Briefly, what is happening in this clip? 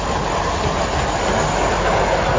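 Miniature ride-on passenger train rolling past on its small-gauge track, its wheels running on the rails.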